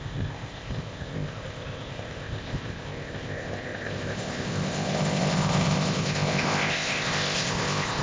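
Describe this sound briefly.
Diesel-electric locomotive hauling passenger coaches.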